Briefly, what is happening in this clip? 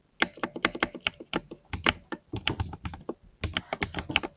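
Typing on a 60% mechanical keyboard with lubed silver linear switches: fast, continuous runs of keystrokes, broken by several short pauses.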